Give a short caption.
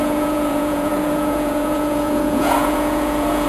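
Evashred EV110E Panther shredder and its force-feed hopper running steadily as it shreds a compressed foam rubber bale into strips: a constant machine hum and whine.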